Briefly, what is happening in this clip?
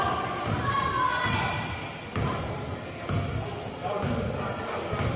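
A basketball game on a hardwood gym floor: the ball bouncing as it is dribbled.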